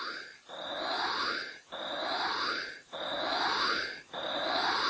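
A sound example played back over the hall's loudspeakers: a rushing, hissing noise that repeats about every second and a quarter, each pass holding a rising sweep, with a brief dip between passes.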